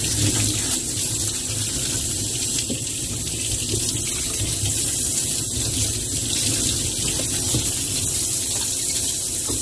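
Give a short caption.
Plastic vacuum-cleaner part being scrubbed with a bristle brush and knocked about in a stainless steel sink, with scattered knocks.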